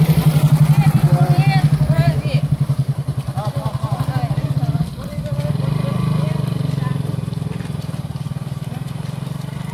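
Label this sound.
motorcycle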